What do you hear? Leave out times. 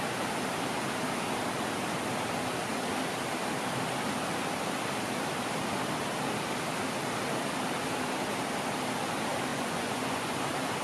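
Steady rushing of running water, even and unchanging.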